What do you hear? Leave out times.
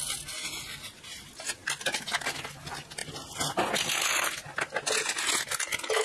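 Plastic bags of diamond-painting drills crinkling while the tiny resin drills rattle and pour into small plastic storage containers.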